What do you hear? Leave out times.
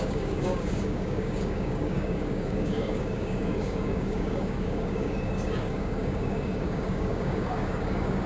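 Steady low running hum of a Nova Bus LFS city bus, heard from inside the passenger cabin.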